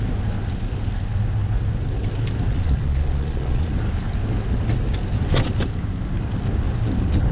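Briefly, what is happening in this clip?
Wind rumbling on the microphone of a bicycle-mounted camera during the ride, with scattered clicks and knocks throughout.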